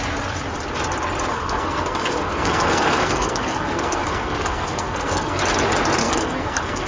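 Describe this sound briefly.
Small electric motor of a miniature model sand-sifting machine running steadily, driving a bucket conveyor and a shaking mesh sieve, with a low hum under the hiss of sand pouring through the screen.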